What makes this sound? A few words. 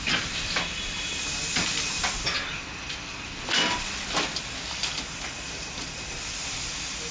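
engine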